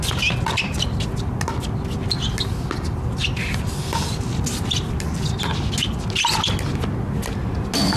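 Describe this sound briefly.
Pickleball paddles hitting a plastic pickleball in two rallies of sharp short pops.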